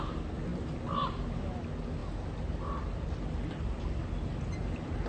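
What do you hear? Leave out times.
A bird calling.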